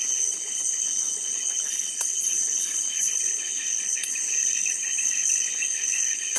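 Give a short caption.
Steady chorus of night insects trilling in several high-pitched layers, one of them pulsing fast, with a few faint clicks.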